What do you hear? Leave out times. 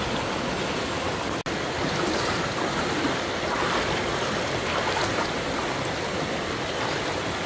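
Steady rushing of a fast-flowing stream in spate.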